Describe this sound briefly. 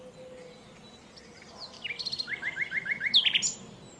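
Common nightingale (Luscinia megarhynchos) singing.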